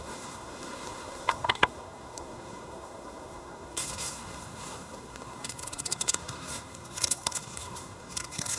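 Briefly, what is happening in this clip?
Knife peeling a raw potato by hand.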